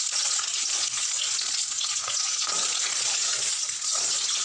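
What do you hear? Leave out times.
Boiled eggs frying in hot oil in a metal wok, a steady sizzle. Now and then there are short knocks and scrapes as the metal spatula turns the eggs against the pan.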